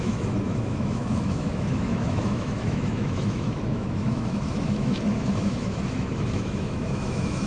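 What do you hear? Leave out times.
Steady low rumble and hum of a red Rhaetian Railway electric train at the platform.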